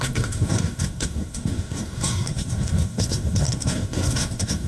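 Wood fire in an open fireplace crackling, with faint, irregular pops and snaps several times a second.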